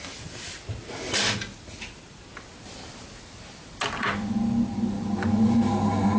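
A sharp knock about a second in. About three and a half seconds in, the click of a power switch, and the under-table clutch motor of an industrial sewing machine starts up, spinning up with a faint rising whine and settling into a steady hum.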